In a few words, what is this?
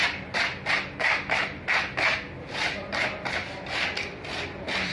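trowel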